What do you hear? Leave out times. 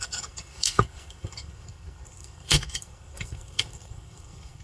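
Scattered small clicks and taps of a pin punch, a screwdriver and the parts of an airsoft rifle's lower receiver being handled.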